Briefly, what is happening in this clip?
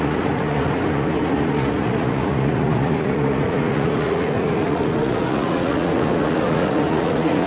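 Field of dirt-track modified race cars' V8 engines running hard at racing speed around the oval, a steady, loud wall of engine sound whose pitch wavers as cars come through the turns and down the straights.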